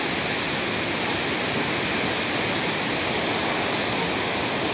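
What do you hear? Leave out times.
Bhote Koshi river in muddy flood, its torrent making a steady rushing noise.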